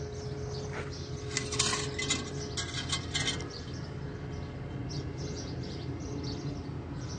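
Steady low hum of a pickup truck's engine idling, with a burst of sharp metallic clinking and jingling about one and a half to three and a half seconds in.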